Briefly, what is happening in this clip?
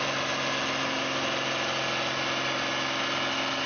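John Deere diesel farm tractor pulling a weight-transfer sled under full load, its engine held at a steady high speed.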